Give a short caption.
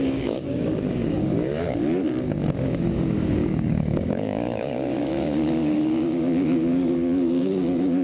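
Motocross bike engine heard up close from a camera on the bike, revving hard and falling back again and again with throttle and gear changes.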